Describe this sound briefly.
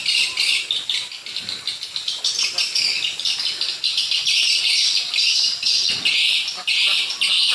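Swiftlet lure call (suara panggil) played from a swiftlet house's speakers.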